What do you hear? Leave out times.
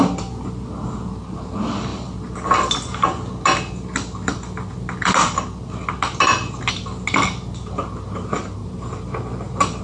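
Irregular plastic clicks, taps and rustles of wiring work inside an elevator control panel, as wires and plastic wiring parts are handled among the terminal blocks and wire duct. A faint steady hum sits underneath.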